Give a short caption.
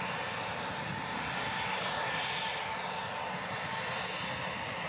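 Airbus A300-600R's two Pratt & Whitney PW4158 turbofans at takeoff thrust as the aircraft climbs away: a steady, loud jet rush with a thin steady whine running through it.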